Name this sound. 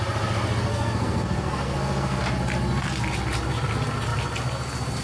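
engine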